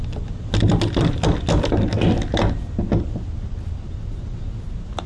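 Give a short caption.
Wooden 2x4 frame and a metal clamp being handled on a plywood workbench: scattered knocks and clicks.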